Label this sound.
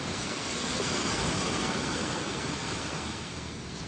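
ocean waves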